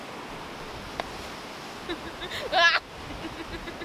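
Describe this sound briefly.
Ocean surf washing over a rocky shoreline as a steady wash of noise.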